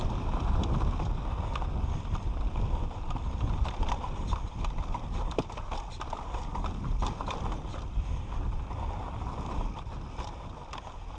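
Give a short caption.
Downhill mountain bike descending a dirt trail: tyres rolling over dirt and stones, the bike rattling and knocking over bumps, with heavy wind rumble on the camera microphone.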